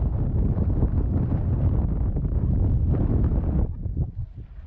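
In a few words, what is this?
wind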